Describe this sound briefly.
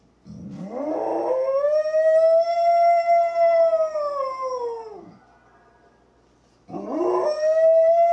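Old English Sheepdog howling.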